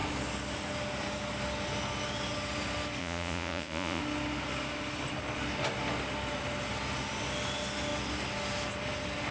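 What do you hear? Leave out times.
A 20-tonne class hydraulic excavator working at close range: the diesel engine runs steadily under load with a hydraulic whine that comes and goes, while the bucket chops and crunches through felled oil palm trunks, with a few sharp knocks of the bucket on wood.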